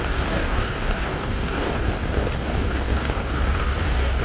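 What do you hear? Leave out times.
Heavy rain falling steadily on an umbrella, with a constant low rumble underneath.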